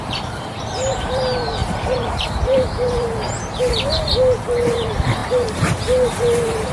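Birds calling: a run of short, low cooing notes, about two a second, with faint higher chirps among them.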